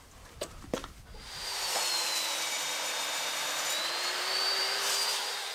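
Ryobi sliding compound miter saw cutting through a thick wooden post. After two clicks, the motor whines up, its pitch sags as the blade bites into the wood and recovers as the cut finishes, and it stops abruptly near the end.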